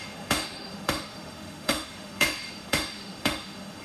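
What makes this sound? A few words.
hammer on anvil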